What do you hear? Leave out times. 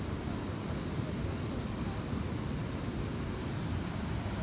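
Water pouring over a wide, low river waterfall: a steady, unbroken rush of falling water.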